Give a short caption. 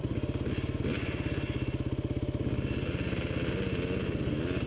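Dirt bike engine running steadily at low speed, its pitch rising and falling a little with the throttle as the bike picks its way down a rocky trail.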